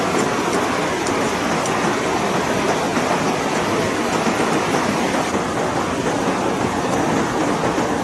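River water rushing over rocks in shallow rapids, a steady loud rush.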